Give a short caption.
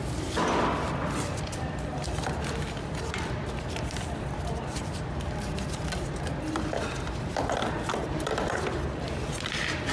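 Handling noises of a carburetor and its cables being worked into place on a Honda CRF450R: scattered light clicks, knocks and rustling.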